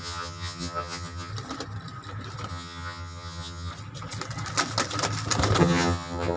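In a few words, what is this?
pigeon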